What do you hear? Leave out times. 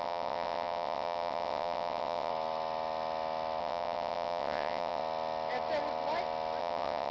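Loud, steady electrical hum with many overtones, unchanging throughout.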